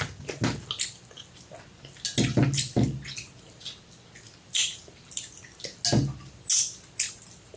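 Hands working through sauce-covered seafood in a bowl: irregular wet squelches and drips with sharp clicks of shell, a dozen or so scattered events.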